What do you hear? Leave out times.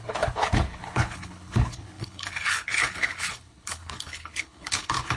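Clear cutting plates and a magnetic platform being pulled out of a Big Shot die-cutting machine and set down with a few sharp knocks.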